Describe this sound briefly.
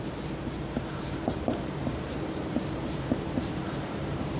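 Marker writing on a whiteboard: faint squeaks and taps of the tip as symbols are written.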